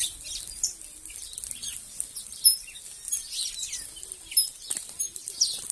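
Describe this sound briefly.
Mixed flock of feeding birds, mostly red-cowled cardinals with saffron finches, sparrows and doves: many short, falling chirps and calls overlapping, wings flapping as birds come and go, and low coos underneath.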